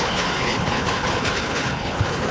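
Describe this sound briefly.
DM62 diesel locomotive and its AMD3 rail-flaw-detector railcar running past.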